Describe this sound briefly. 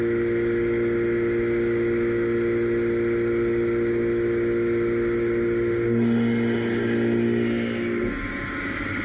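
CNC lathe's driven milling unit running a solid carbide HAIMER chamfer end mill through a spiral groove in X37CrMoV5-1 (1.2343) tool steel.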